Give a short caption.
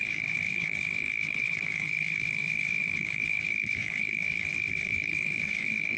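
Frogs calling in a night chorus: a steady high-pitched chorus that never lets up.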